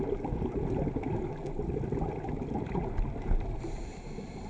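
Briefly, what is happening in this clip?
Scuba diver breathing through a regulator underwater.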